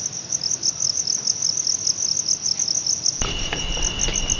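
Crickets chirping in an even, pulsing rhythm. A little over three seconds in, the background cuts suddenly louder and a steady high whine joins the chirping.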